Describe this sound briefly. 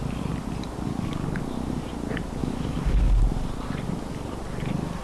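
A cat purring steadily close to the microphone.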